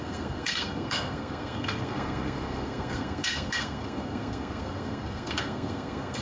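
Light metallic clinks of small metal parts against the steel spokes and rim of a bicycle wheel as it is worked on by hand, about half a dozen irregular taps over a low steady hum.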